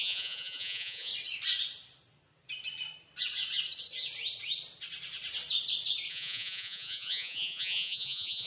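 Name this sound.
siskin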